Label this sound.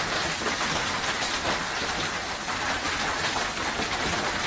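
hail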